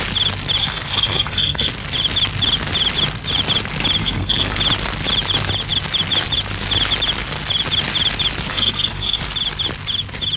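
Crickets chirping: faint, short high chirps repeating every half second or so, over a low steady hum.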